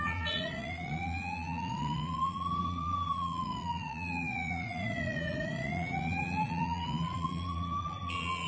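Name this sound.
siren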